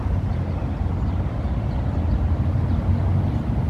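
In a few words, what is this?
siren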